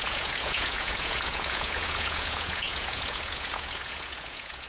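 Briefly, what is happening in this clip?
Rain falling, with many small drops ticking through a steady hiss.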